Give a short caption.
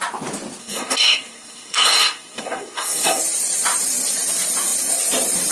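Light clicks, taps and knocks of small items being handled on a table.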